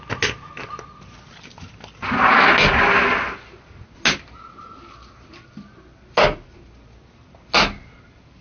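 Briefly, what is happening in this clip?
Wet clay being slapped and pressed by hand onto a mud wall being plastered.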